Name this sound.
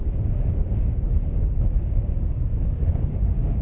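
wind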